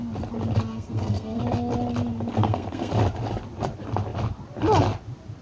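A child humming one long steady note while plastic crinkles and clicks as a toy is taken out of a surprise egg, with a short loud exclamation about four and a half seconds in.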